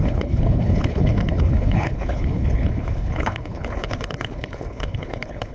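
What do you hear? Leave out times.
Mountain bike descending a loose dirt and gravel trail: knobby tyres rolling and crunching over stones, with a constant rattle of small clicks from the bike, over a low rumble of wind on the microphone.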